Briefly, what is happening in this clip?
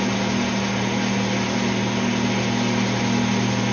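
A steady low mechanical hum with even hiss in the room, under faint rubbing of a polishing rag on a small brass knob.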